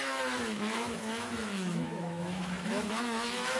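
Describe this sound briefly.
Tuned Autobianchi A112 Abarth 70HP's 1050 cc four-cylinder engine revving hard, its pitch climbing and dropping again and again as the car accelerates and brakes around cones, with tyre squeal.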